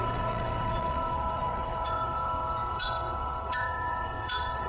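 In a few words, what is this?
wind chime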